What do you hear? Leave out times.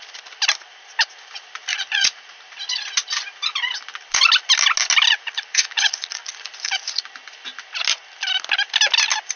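Steel vise jaw slid back and forth by hand on wet 600-grit wet/dry sandpaper on a granite surface plate: faint, irregular strokes of scraping with squeaks, and a few sharp clicks.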